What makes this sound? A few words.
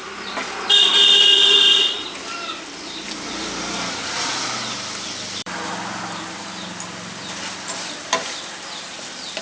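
cooking, horn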